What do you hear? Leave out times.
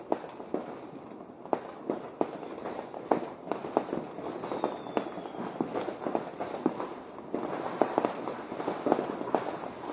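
Fireworks and firecrackers going off non-stop in every direction: a dense, unbroken string of sharp bangs and crackles that sound like gunshots, with a few faint falling whistles among them.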